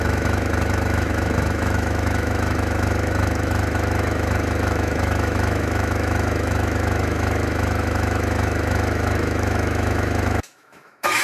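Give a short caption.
5 kW diesel generator engine running in the cold at −5°C, heard at its exhaust outlet, just after a cold start.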